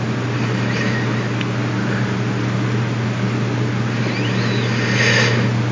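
Steady low electrical hum with faint overtones, with a soft breath through the nose near the end.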